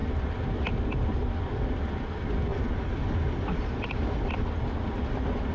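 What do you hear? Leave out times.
Wind buffeting the microphone of a GoPro action camera on a moving mountain bike, over a steady rumble of tyres on the path, with scattered clicks and rattles from the bike over bumps.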